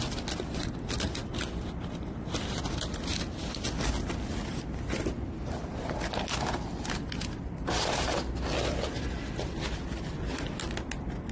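Stiff parchment-paper air fryer liners rustling and crinkling as they are handled and pulled apart, in many short crackles, with a louder, longer rustle about eight seconds in.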